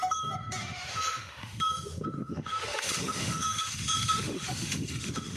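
Bells on a herd of cattle ringing irregularly, struck again and again as the animals move about. There is a patch of water splashing about halfway through.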